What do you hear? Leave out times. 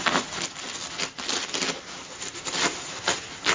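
Fingers scratching and picking at the outer layer of a paper kitchen roll and peeling its loose end away: a run of irregular dry rustles and scrapes, with a few sharper paper-tearing strokes.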